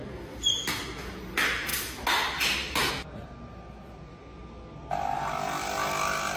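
Capsule coffee machine being handled, with a handful of sharp clicks and knocks and a short high ping. Then about two seconds of the machine buzzing as its pump runs, easing off near the end.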